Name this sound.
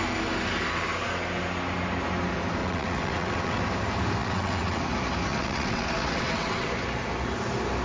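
bus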